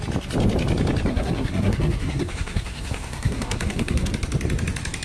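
Wind buffeting the phone's microphone on a high open balcony: an uneven, rumbling roar that rises and falls in gusts.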